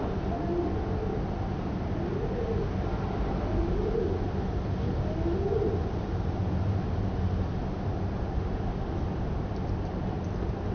from/behind window, Mladinska, Maribor, Slovenia - hot quietness
summer afternoon with 40˚, doves, dry leaves ...